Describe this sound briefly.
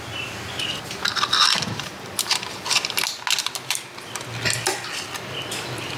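A paper sheet crinkling and a thin clear plastic cup lid crackling and clicking as they are pressed down over a plastic cup, in separate stretches of handling with sharp clicks.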